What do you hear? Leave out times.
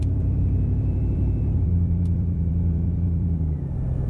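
Chevrolet Silverado pickup's engine running steadily under way, a low drone.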